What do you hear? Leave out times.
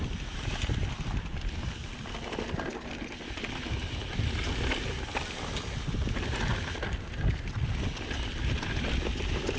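Wind buffeting the microphone during a mountain-bike ride, over a continuous low rumble with scattered knocks from the bike on the trail.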